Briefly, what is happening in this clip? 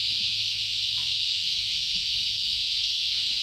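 Steady high-pitched insect chorus hissing without a break, with a few faint ticks.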